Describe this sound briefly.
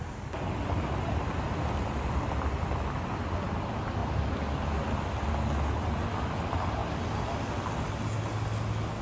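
City street noise: a steady wash of traffic, with wind buffeting the microphone.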